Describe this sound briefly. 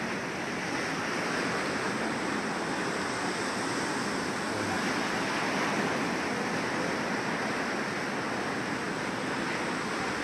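Big surf breaking and washing up onto a sandy beach: a steady rush of water noise that swells a little and eases as each set of waves comes in.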